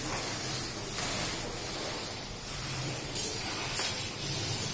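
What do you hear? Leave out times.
Blackboard duster scrubbing chalk writing off a blackboard: a steady rubbing hiss.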